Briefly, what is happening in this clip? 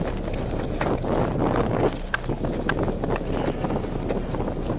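Wind buffeting a body-worn camera's microphone as an airsoft player runs, with scattered sharp clicks and knocks of footsteps and gear rattling.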